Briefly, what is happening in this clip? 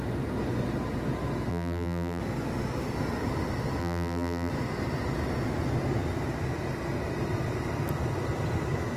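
Heavy truck's diesel engine running at steady cruise with road noise, heard inside the cab: a continuous even rumble with a faint steady whine above it.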